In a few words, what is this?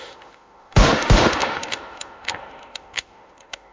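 gunshot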